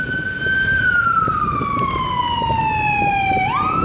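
Ambulance siren on its wail setting: one long tone that falls slowly for about three seconds, then sweeps quickly back up near the end, over a steady low rush of noise.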